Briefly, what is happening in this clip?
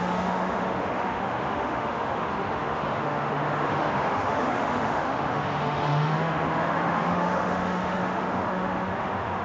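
Airbus A320 jet engines during touchdown and landing rollout on a wet runway.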